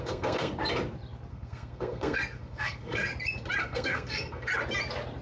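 Excited dogs whining and yelping in short, high-pitched calls, over a low steady hum.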